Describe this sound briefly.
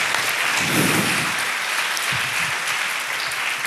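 Audience applauding.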